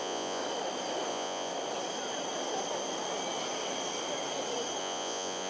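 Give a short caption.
Steady outdoor insect chorus: several high, continuous trilling tones over an even background noise.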